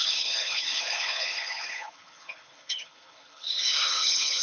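Skew chisel cutting a spinning spindle on a wood lathe: a steady hissing scrape of the blade on the wood. It breaks off for about a second and a half around two seconds in, with a couple of faint ticks, then starts again.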